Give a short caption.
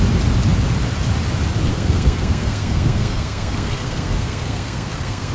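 Heavy rain with low thunder rumbling through it, a thunderstorm recording.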